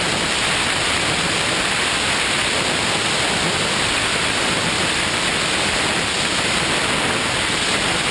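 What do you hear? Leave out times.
Steady rush of air over a GoPro riding on a Skywalker X5 flying wing in flight: a loud, even hiss with no clear motor tone.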